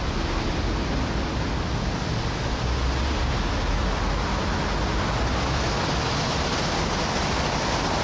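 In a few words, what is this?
rain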